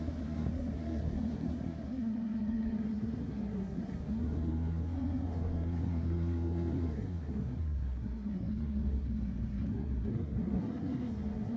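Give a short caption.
ATV engine running hard through deep water on a flooded trail, revs rising and falling repeatedly, with water spraying and splashing from the tyres.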